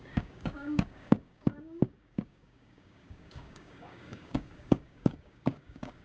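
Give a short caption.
Rubber rain boots being handled, knocked and shaken to empty out snow.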